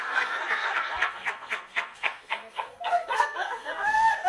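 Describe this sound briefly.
Laughter from a group of people, breaking out all at once and going on with many overlapping voices.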